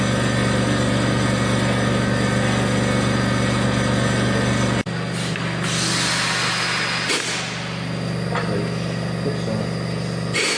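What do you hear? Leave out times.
Air brake test on Class 84 001 electric locomotive: bursts of compressed air hissing out of the brake equipment over a steady mechanical hum.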